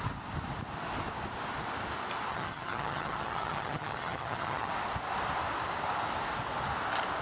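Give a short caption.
Road traffic noise and wind rushing over the microphone of a moving bicycle.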